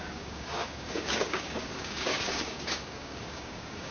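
Rummaging by hand among stored things: a few soft rustles and light knocks, scattered across the few seconds, as objects are moved about in a search.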